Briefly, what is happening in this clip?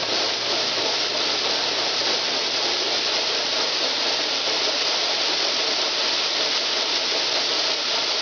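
PerMix plow mixer running, its plow arms churning white granules that spray against the clear drum, a steady dense rattling rush.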